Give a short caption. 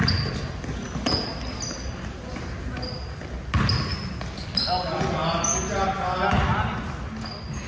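A basketball bouncing on a hardwood gym floor in scattered knocks, with sneakers squeaking as players move. Spectators and players call out.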